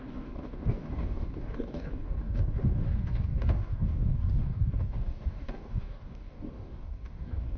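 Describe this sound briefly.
Mountain bike riding downhill over grass and dirt: wind rushing over the action-camera microphone and tyres rumbling on the rough ground, with scattered sharp knocks from the bike.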